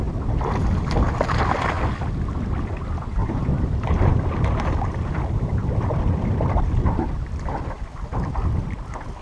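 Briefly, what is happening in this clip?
Wind buffeting the microphone as a steady low rumble, with water lapping against the boat hull.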